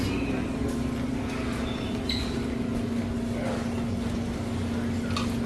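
Breakfast-room background sound: a steady low hum with a few scattered clinks of dishes and cutlery.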